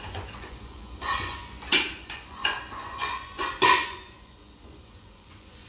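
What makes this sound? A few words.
frying food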